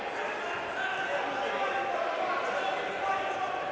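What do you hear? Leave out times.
Indoor minifootball match sound: players' and spectators' voices echoing in the hall, with the ball being kicked and bouncing on artificial turf.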